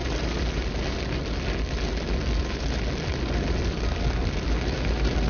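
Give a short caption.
Steady driving noise of a car on a rain-soaked motorway, heard from inside the cabin: tyres hissing on the wet road and rain on the car, over a deep, even road rumble.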